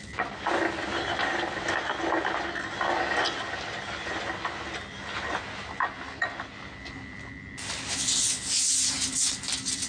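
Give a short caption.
Hands working the straps and buckles of a metal-hinged limb brace: rubbing and scraping with a few clicks.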